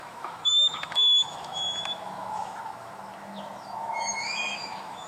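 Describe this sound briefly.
Birds calling.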